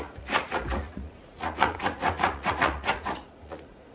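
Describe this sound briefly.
A dog digging at a woven rug with her front paws.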